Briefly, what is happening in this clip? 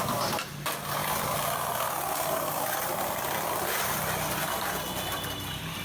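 Skateboard rolling over tiled paving: the wheels rumble and clatter steadily.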